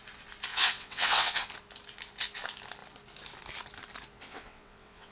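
A FIFA 365 2021 foil card sachet crinkling as it is torn open, loudest in a couple of bursts about a second in, then softer rustling of the wrapper and cards.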